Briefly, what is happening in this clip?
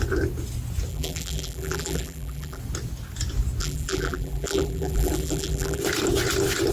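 Socket ratchet clicking in rapid runs as a locking lug nut is hand-tightened onto a wheel stud.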